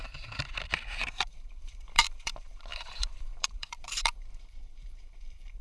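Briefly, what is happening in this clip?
Grass and reed stems swishing and scraping against a dog-mounted camera as the dog pushes through dense vegetation.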